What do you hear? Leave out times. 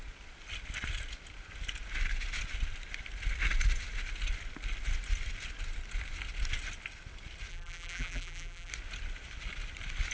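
Diamondback Recoil 29er mountain bike ridden fast over a rocky dirt trail: tyres crunching on gravel and stones, the bike rattling and clicking over bumps, and wind buffeting the microphone in a low rumble.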